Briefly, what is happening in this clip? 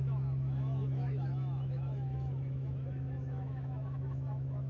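A moored boat's engine running steadily with a low hum.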